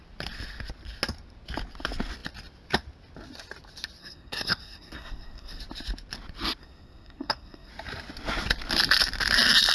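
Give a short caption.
Yu-Gi-Oh! trading cards being handled and set down on piles, a steady run of short card flicks and taps.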